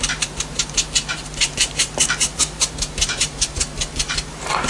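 Stiff flat paintbrush dry-brushing paint onto a textured foam-board cobblestone sheet: quick, even scratchy strokes, about five or six a second, faint, with a low steady hum underneath.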